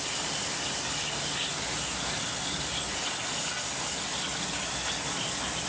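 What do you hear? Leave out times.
Garden hose with a spray nozzle sending a steady stream of water through the fins of an air-conditioner condenser coil, rinsing the acid coil-cleaner foam out of it. An even, unbroken hiss of spraying water.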